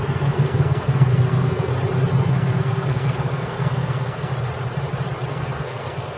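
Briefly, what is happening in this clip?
Water spilling steadily over a boulder fountain.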